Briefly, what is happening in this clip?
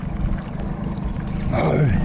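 Water trickling and lapping against a small boat's hull, under a steady low hum from the bow-mounted Minn Kota electric trolling motor.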